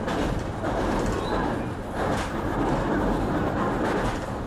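Interior running noise of a JR Kyushu BEC819 series DENCHA battery-electric train: a steady rumble of wheels on rail and car body, with uneven swells and a few short clacks over rail joints.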